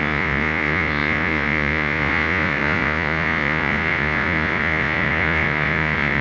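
Steady running noise of a large coach idling. Near the end a reversing beeper begins sounding in short repeated beeps.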